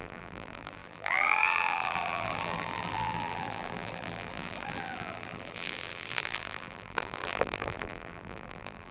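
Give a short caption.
Inline hockey game sound: sharp clacks of sticks, puck and boards throughout, with loud drawn-out calls from voices in the arena several times.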